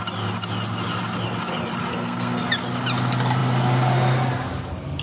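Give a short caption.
Metal lathe running and cutting a metal bushing: a steady motor hum under a cutting hiss.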